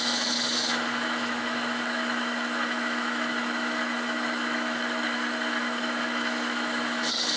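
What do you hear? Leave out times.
Milling machine spindle running steadily at about 700 rpm with a two-flute 7/16" end mill counterboring a brass button.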